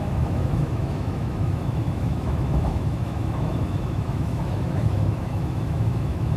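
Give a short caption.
Cabin noise inside an MTR East Rail Line R-Train, a Hyundai Rotem electric multiple unit, running at speed: a steady low rumble from the wheels and running gear on the track.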